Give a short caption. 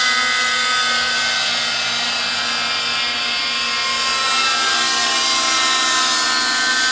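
Thunder Tiger Raptor 50 nitro RC helicopter in flight: its .50-size two-stroke glow engine and rotor make a steady whine of several tones together.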